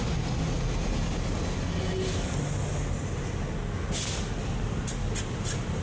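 Steady low rumble of a vehicle engine running. A short hiss comes about four seconds in, and a few sharp clicks near the end.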